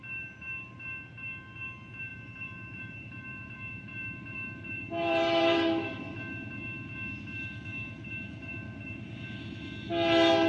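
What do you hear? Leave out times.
Freight locomotive's air horn sounding for a grade crossing.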